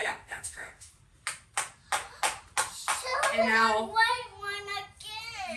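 Five quick, evenly spaced sharp taps in a row, followed by young children's voices talking.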